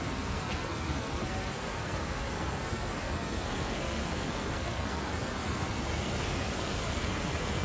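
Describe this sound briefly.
Steady rush of water falling over a dam's spillway, an even, unbroken noise.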